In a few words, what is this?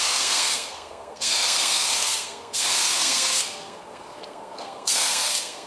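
spray gun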